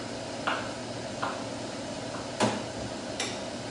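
Kitchen knife chopping halloumi into small cubes on a cutting board: light, single knife strikes roughly every 0.7 seconds, about seven in all, with one louder knock about two-thirds of the way through.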